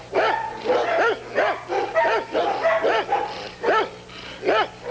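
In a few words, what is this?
dog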